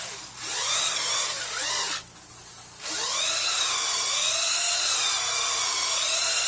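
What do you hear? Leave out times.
Duratrax Evader RC truck's electric motor and gearing whining, the pitch rising and falling as it spins donuts on wet pavement.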